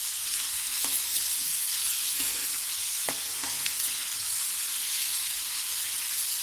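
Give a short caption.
Peas, onion and chopped tomatoes frying in hot oil in a steel kadhai: a steady sizzle that grows a little louder, while a slotted metal spatula stirs and now and then clicks against the pan.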